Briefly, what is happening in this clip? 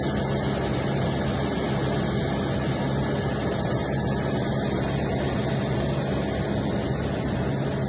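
Helicopter in flight: a loud, steady turbine-and-rotor drone with a low hum that holds unchanged throughout.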